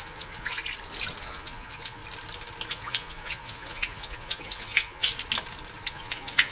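Tap running steadily into a sink, the stream splashing, with many small sharp ticks and spatters through it.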